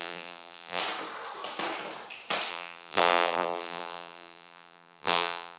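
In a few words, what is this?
percussive hits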